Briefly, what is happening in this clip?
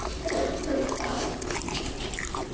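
Soft, close-up chewing and mouth sounds of a person eating rumali roti and mutton tikia by hand, with many small clicks and a few sharper crunches.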